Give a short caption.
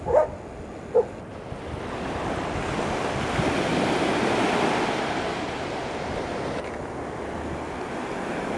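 Small waves breaking and washing up a sand beach.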